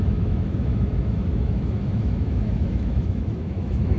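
Steady cabin roar of an Airbus A319 on final approach, heard from a window seat beside the wing and engine: engine and airflow noise, heavy at the low end.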